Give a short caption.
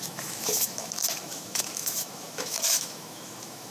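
Scattered soft knocks and rustles close to a phone lying on the floor as a child moves about over it.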